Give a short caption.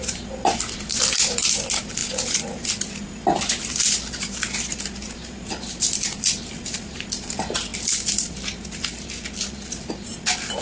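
Dry, papery tomatillo husks being torn and peeled off by hand, with scattered crackling and rustling, and now and then a sharper knock of fruit or a ramekin against a stainless steel bowl.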